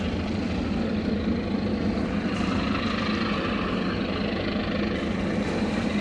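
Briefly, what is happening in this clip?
Large engine running steadily: a low, even drone with a constant hum and no changes in pace.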